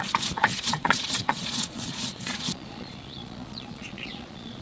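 Sil-batta grinding: the stone muller scraped back and forth over the stone slab in quick strokes, several a second, grinding spices to a paste; the strokes stop abruptly about two and a half seconds in. After that, birds chirp in short falling calls.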